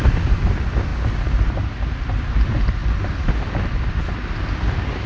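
Wind buffeting the microphone of a camera on a moving car, an uneven low rumble, with road noise underneath.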